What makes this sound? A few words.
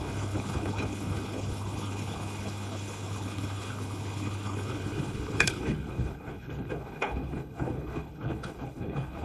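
washing machine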